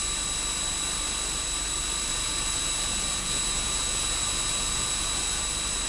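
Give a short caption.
Steady whirring of a home-movie film projector running, an even hiss with a constant high-pitched whine over it.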